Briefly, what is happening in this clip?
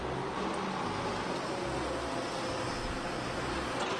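Large tracked excavator with a rock grab working, its diesel engine and hydraulics running steadily.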